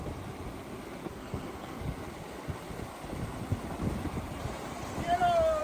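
Shallow mountain stream rushing over boulders, a steady wash of running water. Near the end a man's voice calls out briefly.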